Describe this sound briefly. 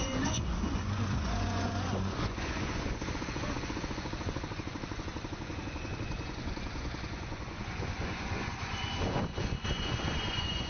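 Engine and road noise of a moving auto-rickshaw heard from inside its open cabin, a steady low rumble.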